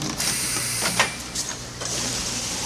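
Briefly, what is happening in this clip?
Automatic overflow liquid filler running a fill cycle over the constant hum of the machine. First plastic jugs clatter and knock as they are set on the conveyor.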